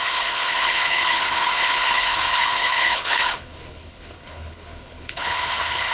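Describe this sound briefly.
Electric motors and plastic gearing of a Lego Technic sideloader forklift model whirring steadily as the mast sled travels sideways toward the load.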